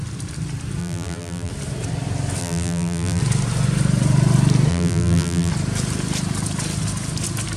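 Low engine hum of a passing motor vehicle, swelling to its loudest about four seconds in and then fading, over light crackling of dry leaves.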